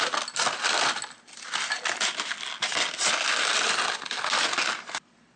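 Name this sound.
crinkling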